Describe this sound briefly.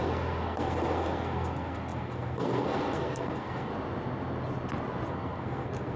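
Tennis racquets striking the ball and the ball bouncing on a hard indoor court, each impact echoing in the large dome.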